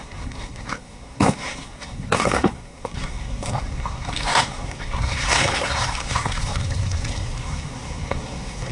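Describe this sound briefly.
Small sticks of firewood being chopped and split with a hand blade on a wooden pile: sharp, irregularly spaced chopping strikes, many of them.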